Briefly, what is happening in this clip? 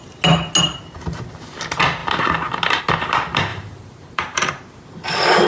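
A metal spoon knocking and clinking against a glass tumbler as lime pieces and mint leaves are muddled and stirred in it.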